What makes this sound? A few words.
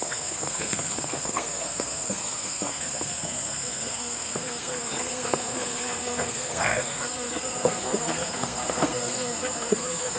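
insects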